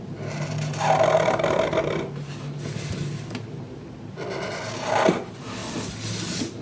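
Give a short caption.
Drawing strokes on paper.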